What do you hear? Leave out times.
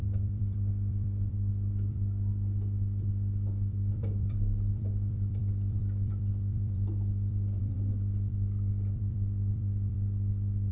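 A steady low hum runs under the loft sound. Faint high chirps repeat in small groups over it, and domestic pigeons give a few soft, low coos.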